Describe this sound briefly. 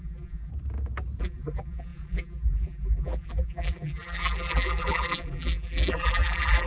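Water slapping against a small boat's hull, with a low wind rumble on the microphone and scattered knocks and clicks.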